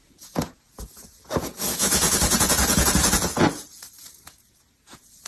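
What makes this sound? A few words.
balloon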